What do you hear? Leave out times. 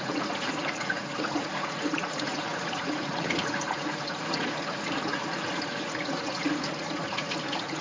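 Aquarium sump water running and trickling steadily, with small crackles and a faint steady hum underneath.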